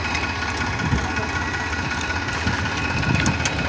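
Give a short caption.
Tractor engine idling steadily.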